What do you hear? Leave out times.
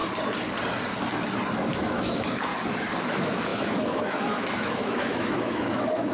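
Ice rink sound during a youth hockey game: skates scraping the ice, with scattered sharp clacks of sticks and puck, over steady rink noise and indistinct voices.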